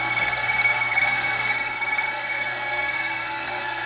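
Surface grinder running with a steady high whine from its spindle and motor. A few light clicks in the first second or so.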